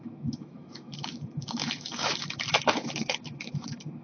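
Wrapper of a 2015-16 Upper Deck Contours hockey card pack being torn open and crinkled by hand: a few faint ticks, then a dense run of crackling about a second in that lasts some two seconds and tapers off.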